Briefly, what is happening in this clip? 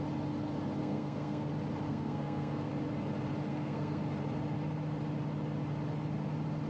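Diesel engine and hydraulics of a slipform curb machine running steadily while it extrudes a concrete curb.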